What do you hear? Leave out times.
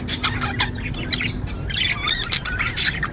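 Budgerigars chattering and warbling nonstop in dense, rapid chirps.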